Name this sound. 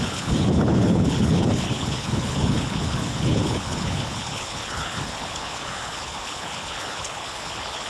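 river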